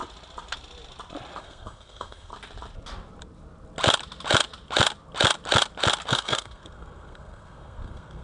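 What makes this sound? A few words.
airsoft rifle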